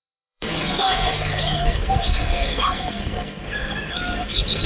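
After a moment of dead silence, faint bird calls: a hen clucking with a few short repeated notes, and small birds chirping.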